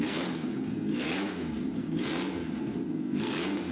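Car engine with no exhaust fitted, running a little bit loud and being revved in short blips. The pitch rises and falls back four times, about once a second.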